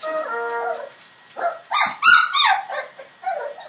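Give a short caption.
Four-week-old Entlebucher Mountain Dog puppies barking and yapping.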